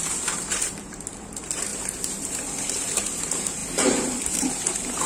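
Scattered light clicks and knocks over a steady high hiss, with a short louder burst about three and a half seconds in.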